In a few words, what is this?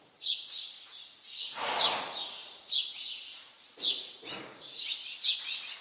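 bird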